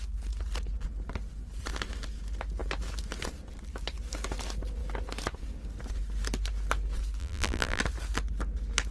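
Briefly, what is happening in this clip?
Plastic wrapping of a pack of cotton pads crinkling as fingers squeeze and turn it, a steady run of small irregular crackles.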